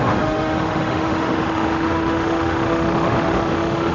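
Police cruiser driving flat out at about 120 mph, heard from inside the car: loud, steady road, wind and engine noise, with a steady tone running under it that stops near the end.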